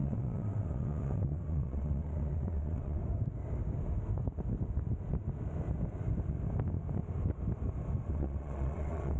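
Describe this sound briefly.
Suzuki GSX-8S parallel-twin engine running at road speed, with wind rushing over the microphone. The bike slows from about 90 to under 60 km/h and is shifted down from fourth to third gear.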